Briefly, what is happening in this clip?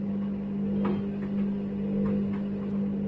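Hoover DynamicNext washing machine in its drain-and-spin stage.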